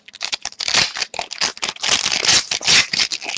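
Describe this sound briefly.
A foil-wrapped hockey trading card pack being torn open and its wrapper crinkled by hand.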